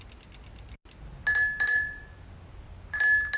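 A bicycle bell rung four times, as two quick pairs of bright single-pitched rings that each fade away. Before the bell, a freewheel ticks faintly and rapidly, about nine clicks a second, as the bike coasts.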